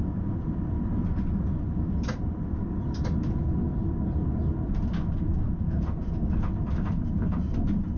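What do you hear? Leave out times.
Tram's steady low rumble.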